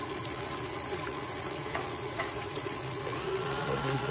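KitchenAid Artisan stand mixer running, its flat beater working thick choux pastry dough in the stainless steel bowl as egg is beaten in. The motor hums steadily and shifts slightly in tone about three and a half seconds in.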